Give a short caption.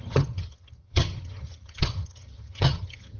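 Tap steps from black sneakers with tape-covered toes and heels, the toe tapping down on a board laid over carpet.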